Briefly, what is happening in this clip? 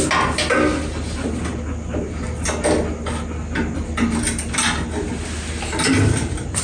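Knocks and clatter of a turn-signal lamp housing being worked into place behind a chrome front bumper by hand.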